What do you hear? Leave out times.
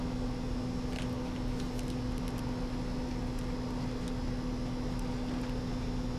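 Steady room hum with a low tone, and a few faint clicks and taps of the laptop's plastic lid and screen panel being handled.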